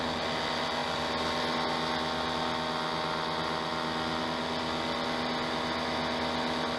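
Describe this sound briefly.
Paramotor engine and propeller.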